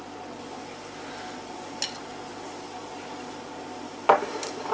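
Kitchen crockery handled on a table: a light click about two seconds in, then two louder knocks near the end, over a faint steady hum.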